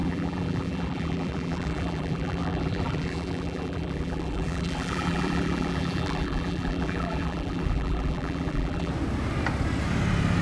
Sec., Jiangning Rd., Banqiao Dist., New Taipei City - Walking through the traditional market
Walking through the traditional market
Rode NT4+Zoom H4n